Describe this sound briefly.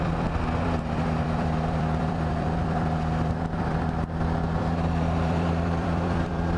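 Honda Rebel 250's air-cooled parallel-twin engine running steadily while riding at road speed.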